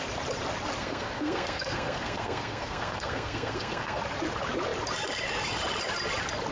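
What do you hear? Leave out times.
Water trickling and splashing while a hooked fish is reeled in beside a small boat, with scattered light clicks and knocks.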